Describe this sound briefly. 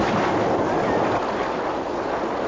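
White water rushing and splashing over rocks in river rapids.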